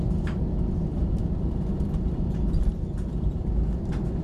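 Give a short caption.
Steady low rumble of an Airbus A321's engines and airframe heard inside the passenger cabin, with a faint steady hum, even in level throughout, and a few faint clicks.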